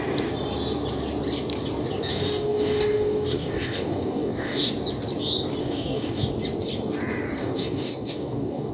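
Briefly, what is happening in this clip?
Many short, high-pitched chirps and squeaks keep coming, over a steady background hiss.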